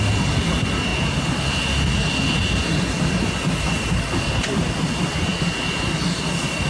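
Steam locomotive turning on a rail turntable: a steady low rumble with a thin high whine held throughout.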